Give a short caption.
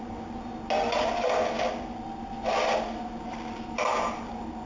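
Porcelain stoneware tile and the metal cutting head of a manual tile cutter being handled.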